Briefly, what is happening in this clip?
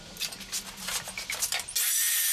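Wooden boards knocking and clattering as they are handled.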